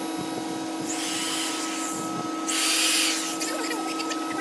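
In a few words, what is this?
electric drill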